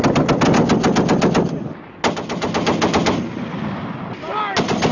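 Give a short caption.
M2 Browning .50-calibre heavy machine gun firing in loud bursts of rapid shots. There are about five bursts.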